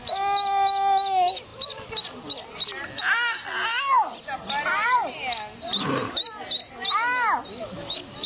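Duckling peeping in short high calls, about three a second, without a break until a cut near the end. Voices sound over it, including one long steady cry about half a second in.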